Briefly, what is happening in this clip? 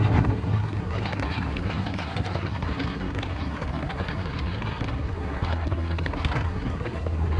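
Harley-Davidson Dyna Super Glide Custom's S&S 107 cubic-inch V-twin, breathing through a Vance & Hines 2-into-1 exhaust, accelerating through the gears.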